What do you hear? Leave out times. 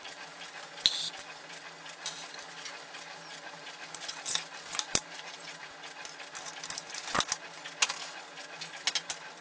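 Small hardware handled on a wooden tabletop: scattered light clicks and taps of metal screws, binding posts and tools being picked up and set down.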